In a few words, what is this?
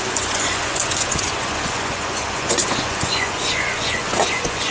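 ambience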